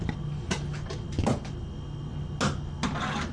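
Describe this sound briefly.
A few sharp clicks and knocks over a faint steady low hum.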